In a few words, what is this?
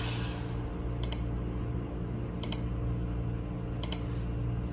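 touchscreen tap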